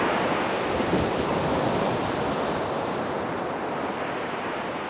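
Steady rush of ocean surf on a beach, with wind on the microphone, slowly growing quieter.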